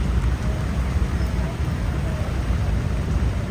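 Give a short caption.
Steady rain falling, with a continuous low rumble underneath.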